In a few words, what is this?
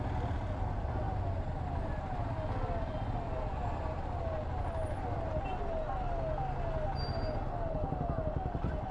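siren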